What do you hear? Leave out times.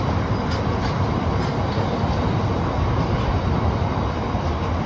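A freight train of box wagons rolls past at steady speed, a continuous rumble of wheels on rail with scattered clicks over the joints.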